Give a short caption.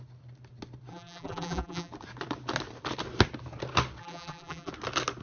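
Parcel packaging being handled and opened.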